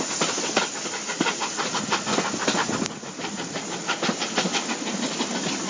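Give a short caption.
Steam-hauled passenger train running, heard from an open carriage window: a steady rush of air and steam hiss with the fast clatter of the coach wheels over the rails.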